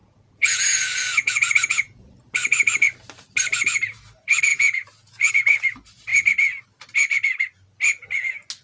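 High, trilling bird-like whistling in short phrases of about half a second, repeated about once a second, eight or so times.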